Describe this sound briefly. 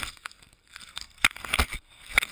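Handling noise on a snow-packed action camera as it is dug out of the snow: dense crunching and scraping of snow and gloves on the housing, with many sharp knocks.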